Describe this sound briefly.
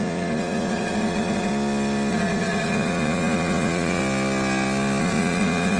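Force 150 hp five-cylinder two-stroke outboard held at full throttle against a dyno load, running at a steady pitch. It is down on power, making only about 115–120 horsepower, and a fresh fuel supply has not cured it.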